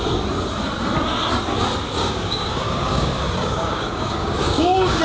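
Handheld flamethrower lit with a sudden burst, then burning with a steady, loud rush of flame. Voices and a laugh come in near the end.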